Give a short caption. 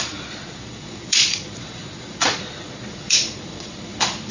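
Fresh asparagus spears snapped by hand, breaking off the woody bottom ends where they naturally break.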